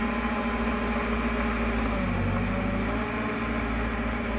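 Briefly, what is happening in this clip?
Heavy diesel engine of earthmoving machinery running steadily under load.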